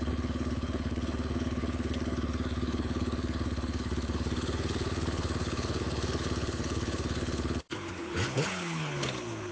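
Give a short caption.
Yamaha sport quad engines (Warrior 350 and Banshee 350) idling steadily at a stop.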